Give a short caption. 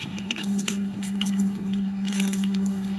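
Small clicks and light rattles of a crankbait's treble hooks and fishing pliers as a small bass is unhooked by hand, over a steady low hum.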